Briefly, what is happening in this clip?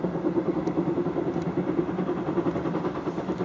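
Class 99.77 narrow-gauge steam locomotive working.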